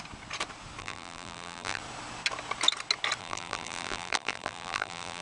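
Scattered, irregular clicks and light metallic knocks of a socket wrench working the 10 mm bolts on a car's engine cover, over a faint steady hum.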